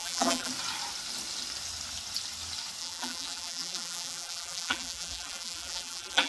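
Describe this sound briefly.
Boneless chicken pieces sizzling in hot oil in a frying pan, with a metal spatula scraping and tapping the pan several times as the pieces are turned. The chicken is being fried until its liquid cooks off.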